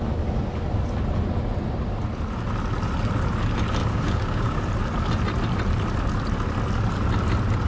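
Steady low rumble and rushing water around a fishing boat held in fast river current, with many small irregular splashes or ticks from about two and a half seconds in.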